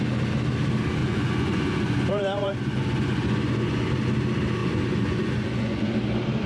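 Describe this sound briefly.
Race car engine idling steadily as the car is driven slowly up wooden ramp boards onto a trailer.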